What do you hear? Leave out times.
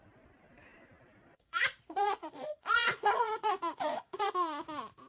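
Laughter.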